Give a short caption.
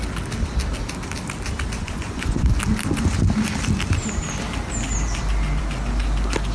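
Guinea pigs chewing and crunching celery: a dense run of fast, crisp clicks, with a few dull low thumps scattered through.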